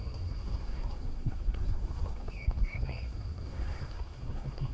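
Water sloshing and lapping beside a bass boat over a low steady rumble, with a thin steady high whine and a brief chirp about halfway through.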